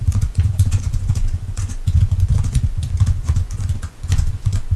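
Typing on a computer keyboard: an irregular, quick run of key clicks with soft low thumps.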